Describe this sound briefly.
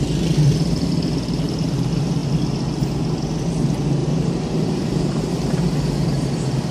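Road traffic noise heard from inside a car in slow, congested traffic: a steady hum of engines and tyres.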